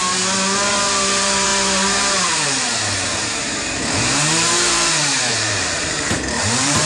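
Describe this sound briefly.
Power tool motor running loudly, its whine repeatedly winding down and speeding back up over a rough hiss.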